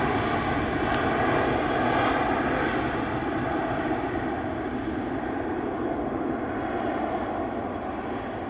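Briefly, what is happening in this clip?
Boeing 767-300ER jet engines at takeoff thrust.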